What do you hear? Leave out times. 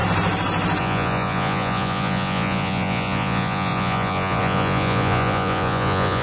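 Tandem road roller's diesel engine running steadily at a constant pitch, with no change in speed.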